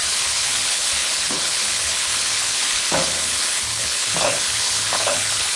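Chopped spinach, carrot and red bell pepper sizzling in oil in a skillet, a steady hiss. From about two and a half seconds in, a spatula scrapes and stirs through the vegetables in a few strokes.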